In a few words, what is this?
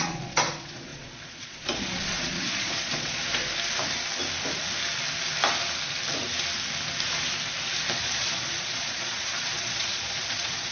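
frying potatoes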